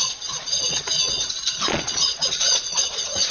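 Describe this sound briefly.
Metal nunchaku swung and spun rapidly, the chain and sticks jangling and clinking without pause.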